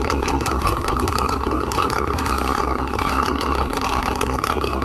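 Volkswagen Golf R's 2.0 TSI turbocharged four-cylinder, through an Akrapovic exhaust, revved while parked and held steady at high rpm, loud, for about five and a half seconds, then released near the end so the revs fall away.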